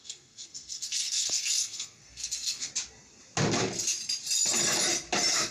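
Clean dishes and plastic containers clattering and knocking together as they are handled. Scattered light clinks at first, then louder clattering and scraping for about the last two seconds.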